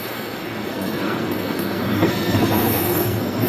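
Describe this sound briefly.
Freight train cars rolling past, steel wheels squealing in thin high tones that come and go over a steady rumble, with occasional clanks.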